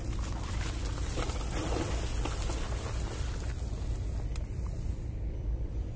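Leaves and twigs rustling and snapping as someone pushes through dense scrub, over a steady low rumble. A short, high, wavering chirp comes about five and a half seconds in.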